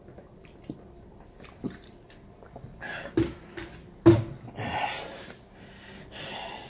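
A man gulping water from a plastic bottle, with a few faint swallowing clicks, then a sharp knock about four seconds in and a few breaths out.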